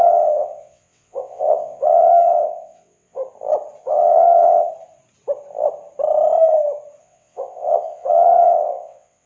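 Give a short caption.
Kelantan-type spotted dove (tekukur) cooing.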